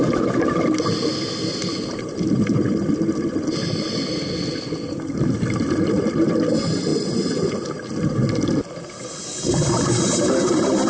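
Scuba diver breathing through a regulator underwater: a hiss about every three seconds, with rumbling bubbles of exhaled air between.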